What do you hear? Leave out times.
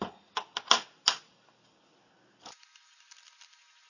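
A few short, light clicks and taps in quick succession as hands handle small 3D-printer parts on a workbench.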